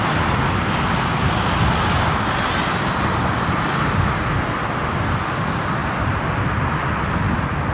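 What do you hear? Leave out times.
Airbus A319 twin-engine jet airliner at takeoff thrust, heard from a distance as a steady roar during its takeoff roll and liftoff.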